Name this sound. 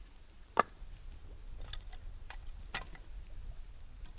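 firewood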